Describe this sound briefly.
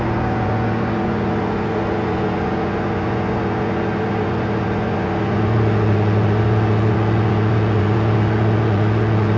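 Case IH 1255XL tractor's six-cylinder turbo diesel engine running steadily under load on a PTO dynamometer.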